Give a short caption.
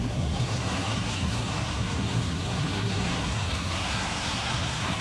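Boeing 767-200 freighter's two jet engines spooling up to takeoff power.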